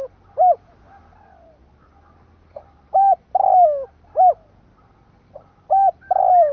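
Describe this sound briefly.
Spotted dove cooing: a three-note phrase.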